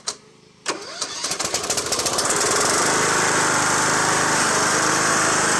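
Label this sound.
riding mower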